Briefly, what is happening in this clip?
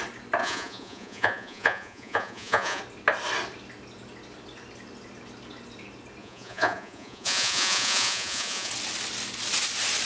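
Dishes and utensils clinking and knocking on a kitchen counter during food preparation.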